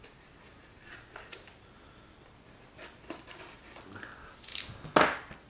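Small cardboard box being opened by hand: faint scratches and clicks as its tape is picked and slit, then a short, louder tearing rip of cardboard and paper about five seconds in.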